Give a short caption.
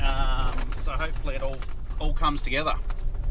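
A man talking inside a moving car's cabin, over a steady low rumble of engine and road noise.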